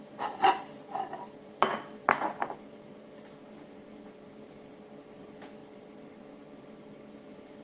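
Ceramic dishes knocking and clinking against each other and the countertop: a quick cluster of sharp clinks between about a half and two and a half seconds in as a bowl is set down and a plate picked up, then two faint ticks.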